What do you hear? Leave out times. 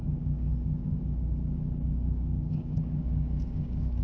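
A fishing boat's engine idling: a steady low drone with a constant hum.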